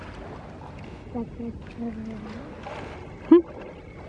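Water sloshing and splashing in a zoo polar bear pool as cubs swim and play, under low background voices. A short, loud rising squeal comes about three and a half seconds in.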